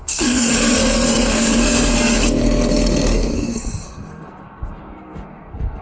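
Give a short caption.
Cork-coating spray rig running: a spray gun hissing over a steady motor hum, in four long bursts with brief breaks between.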